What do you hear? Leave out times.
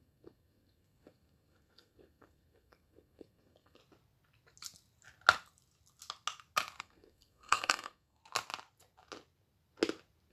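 A large lump of Akbulak chalk being bitten and chewed: sharp, dry crunches in clusters.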